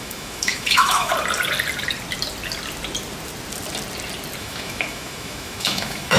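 Water poured from a glass jug into a drinking glass, starting about half a second in, then dribbled from the glass onto flour in a glass bowl, with small drips. Near the end comes a sharp glass clink, the loudest sound.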